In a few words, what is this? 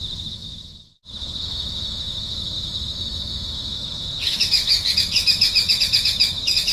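insects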